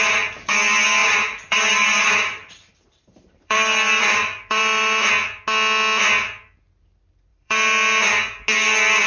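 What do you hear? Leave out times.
Simplex 2901 electromechanical fire alarm horns sounding in the code 3 temporal pattern: three loud blasts, a pause.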